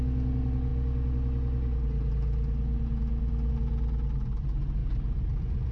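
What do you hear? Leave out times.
Wheel loader's engine running steadily, heard from inside the cab.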